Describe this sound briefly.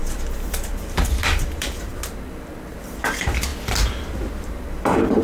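Hands sorting trading cards on a tabletop: scattered sharp clacks and taps.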